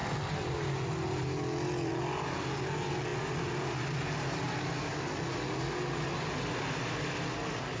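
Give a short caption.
A field of dirt modified race cars at racing speed, their V8 engines running loud and continuous.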